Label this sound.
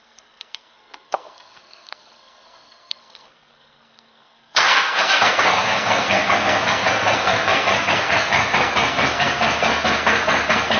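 motorcycle engine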